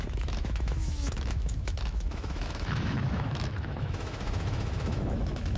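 Film battle soundtrack of a beach assault: dense rifle and machine-gun fire, many sharp shots over a constant low rumble of distant explosions. A heavier boom comes about three seconds in.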